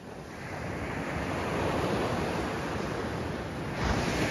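Surf breaking and washing up a sandy beach: the wash swells over the first couple of seconds, and a second wave breaks about four seconds in.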